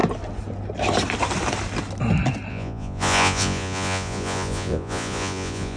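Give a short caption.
Cardboard box flaps being pulled open and packaging handled, rustling and crinkling in irregular bursts.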